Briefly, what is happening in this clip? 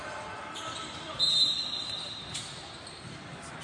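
Echoing din of an indoor volleyball hall: many voices, with short high whistles several times.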